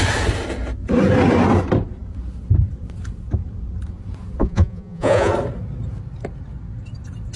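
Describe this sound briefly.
Close-up handling of plastic bins, bottles and containers: a string of clicks, taps and knocks as things are set down and lids pressed shut, with several longer rustling or scraping noises in between.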